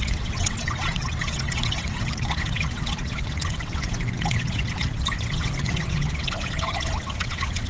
Sheridan Ave, Iowa City, IA, USA Longellow Trailhead, Ralston Creek - A Gurgling Eddy of Ralston Creek, Iow City, IA
This is a brief recording of the Ralston Creek, which cuts through Iowa City. This is near the Longfellow Trailhead off of Grant Street and Sheridan Avenues. Notice the faint sounds of hammering in the distance to the east. I recorded about a foot above the the eddy using a Tascam DR100 MKiii. This recording was captured on a crisp, Indian Summer day with a slight westerly breeze.